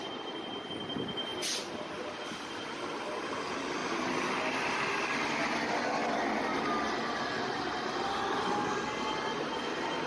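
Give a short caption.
City buses pulling through a transit station.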